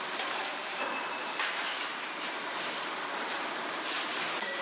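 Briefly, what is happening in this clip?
Forge shop machinery working hot steel.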